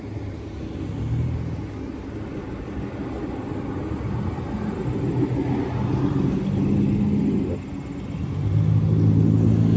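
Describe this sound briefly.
Road traffic.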